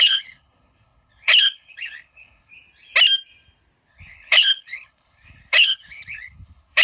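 Alexandrine parakeet calling: six loud, harsh screeches about every second and a half, with softer chattering between them.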